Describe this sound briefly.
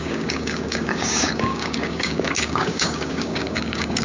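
Close-miked eating: chewing, lip smacks and wet clicks as two people eat fried rice and chicken curry with their fingers, over a steady low hum.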